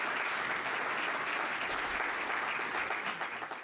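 Lecture-hall audience applauding at the end of a talk, many quick claps, thinning out near the end.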